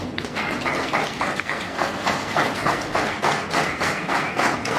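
A group of people applauding, a dense run of hand claps that starts about half a second in.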